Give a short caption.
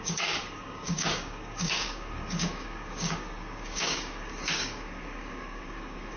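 Chef's knife finely chopping onion on a cutting board.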